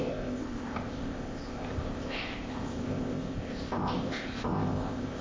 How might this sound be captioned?
Bexhill College Hallway Loop (Edited Loop)
I reduced the distinctness of some foreground talking and some equipment noise, and used a basic split + crossfade to make it loopable.
teacher, class, ambient, students, lecture, loop, recess, college, people, school, classroom, field-recording, hallway